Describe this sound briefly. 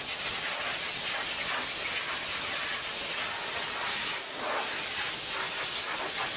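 High-velocity dog dryer blowing air through its hose onto a wet dog's coat, blasting the water out: a loud, steady hiss of rushing air.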